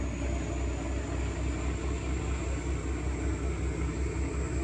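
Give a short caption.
Motorboat engine running steadily under way: a pulsing low drone with a thin high whine that rises slowly.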